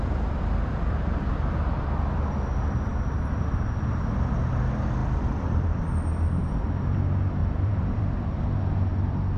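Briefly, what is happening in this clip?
Traffic on a busy city street: a steady mix of vehicle engines and tyre noise, with a low engine hum that swells and fades as vehicles pass.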